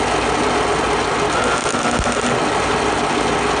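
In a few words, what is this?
welding arc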